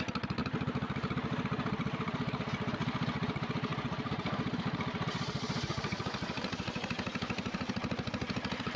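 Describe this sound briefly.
Engine-driven homemade circular saw bench ripping a mahogany log into boards.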